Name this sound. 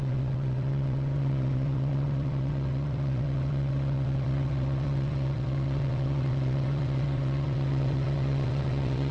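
aircraft engine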